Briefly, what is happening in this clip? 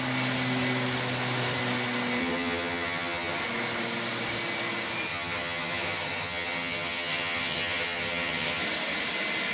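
Eurocopter AS350B1 AStar helicopter's turbine engine starting up.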